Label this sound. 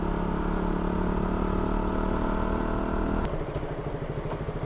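motorcycle engine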